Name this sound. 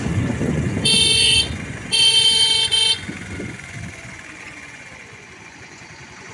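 vehicle horn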